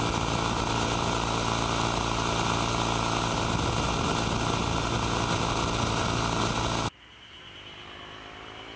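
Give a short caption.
Kawasaki W800 Cafe's air-cooled, 360-degree-crank vertical-twin engine and exhaust heard close up while riding, running steadily.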